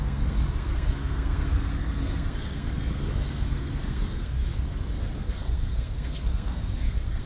Nangan Township, Taiwan - In the playground
In the playground, Many soldiers are doing sports